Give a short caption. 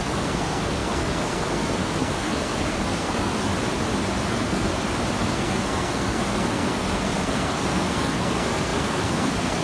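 Underground waterfall rushing inside a cave.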